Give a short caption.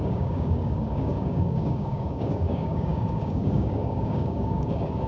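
Diesel railcar heard from inside the passenger cabin while running at speed.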